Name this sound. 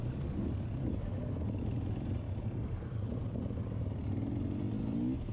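motorcycle engine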